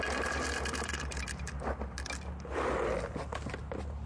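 Expanded clay pebbles poured from a plastic pot into a terracotta pot: a dense rattling clatter that thins to scattered clicks, with a second short pour about three seconds in.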